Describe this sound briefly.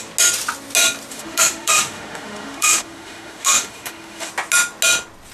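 Small hammer striking a steel setting punch on a metal anvil, setting metal lace hooks and D-ring eyelets into a leather boot upper. About a dozen sharp metallic taps come in irregular groups, each with a brief ring.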